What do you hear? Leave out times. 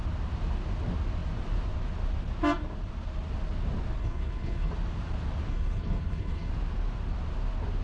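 Coach bus heard from the driver's cab: a steady low engine and road drone on a wet road.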